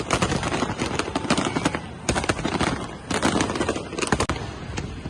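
A dense barrage of aerial fireworks: shells bursting and crackling many times a second, overlapping into a continuous rattle.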